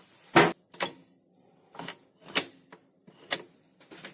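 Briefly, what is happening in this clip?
Metal clinks, knocks and short scrapes at irregular intervals as a steel clutch sleeve on the friction shaft is worked onto its shift fork inside a lathe headstock.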